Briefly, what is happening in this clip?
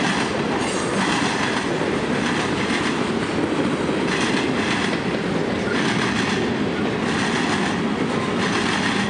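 Freight cars rolling past close by: a steady rumble of steel wheels on rail with repeated clacking as the wheel sets pass over the rail joints.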